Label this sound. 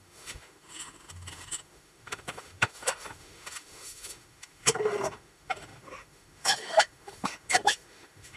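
ratchet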